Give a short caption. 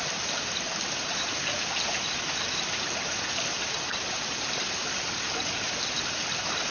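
A steady, even hiss with a few sharp clicks.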